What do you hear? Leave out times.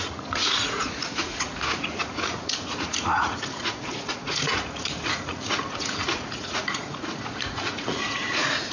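Spoons and chopsticks clinking and scraping against a pan and bowls as bibimbap is scooped and eaten, with sips of cold soup. A steady low hum runs underneath.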